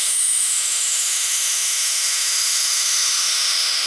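Pressurised gas hissing out of a pressure fermenter through its pulled pressure relief valve (PRV), venting the vessel; the valve works as it should. It starts suddenly and holds a steady hiss with a faint whistle that slowly falls in pitch.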